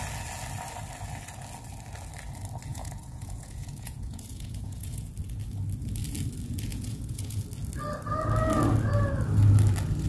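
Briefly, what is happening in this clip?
Rice-flour and coconut-milk surabi batter sizzling as ladlefuls hit a hot seven-cup non-stick mini martabak mold.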